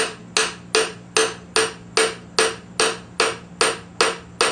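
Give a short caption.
Butt of a wooden hammer handle tapping a piston down through a ring compressor into a cylinder bore of a Ford 302 V8 block.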